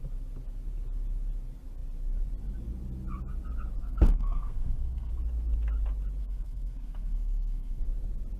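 Steady low engine and road rumble inside a moving car's cabin, with a few short beeps and then a single sharp bang about four seconds in, as a sedan cutting in from the right strikes the car.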